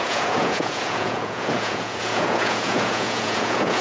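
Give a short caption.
Water rushing past the hull of a 29er sailing skiff under way, with wind buffeting the microphone.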